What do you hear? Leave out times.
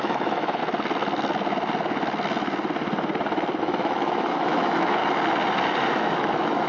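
PZL W-3 Sokół helicopter's rotors and twin turboshaft engines running steadily at high power, a dense rotor noise with a steady turbine whine.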